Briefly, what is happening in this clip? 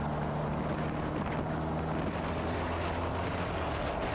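1995 Honda Civic driving on the road, heard from low beside the front wheel: a steady engine drone whose pitch shifts as the car changes speed, under tyre and wind rush.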